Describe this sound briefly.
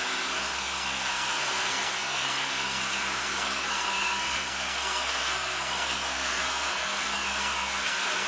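Electric dual-action polisher with a foam pad on car paint.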